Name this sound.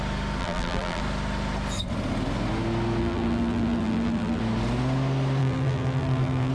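mower engine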